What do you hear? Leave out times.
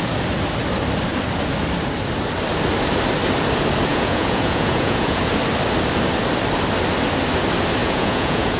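Large mountain waterfall pouring over boulders: a steady, full rushing of falling water.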